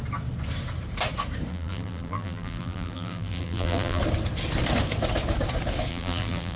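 Pigeons cooing, with a few wing flaps and light knocks over a steady low rumble.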